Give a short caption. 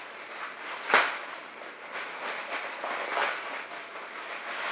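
Plastic packaging crinkling and rustling as a parcel is unwrapped: a black plastic mailing bag and the clear plastic wrap around a backpack are handled and pulled apart.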